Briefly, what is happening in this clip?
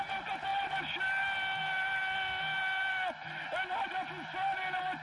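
Voices celebrating a goal with long, high-pitched held cries that slide downward at their ends. Several voices overlap over continuous stadium crowd noise.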